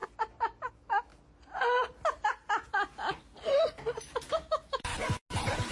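A person laughing in quick repeated bursts. Near the end a short stretch of steady noise comes in, broken by a brief gap.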